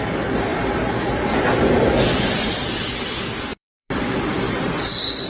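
CNC milling machine drilling into a steel block with a large twist drill: steady, dense cutting and spindle noise as chips fly, with the spindle working near full load. The sound cuts out briefly about three and a half seconds in, then resumes.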